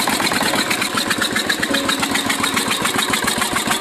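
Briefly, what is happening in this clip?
Small single-cylinder diesel water-pump engine sound, running steadily at idle with a fast, even clatter.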